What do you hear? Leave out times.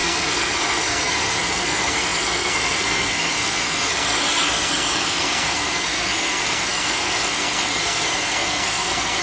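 Band sawmill running steadily, its blade sawing lengthwise through a large mahogany log.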